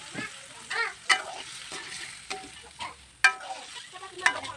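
Metal spatula clinking and scraping against a metal wok while pieces of fish in a little sauce are stirred: about seven sharp, ringing clinks, over a light sizzle.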